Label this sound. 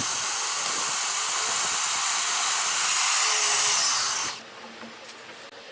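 power saw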